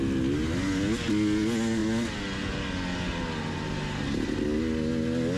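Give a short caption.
Dirt bike engine running under load on a dirt trail, its pitch rising and falling again and again as the throttle is opened and closed.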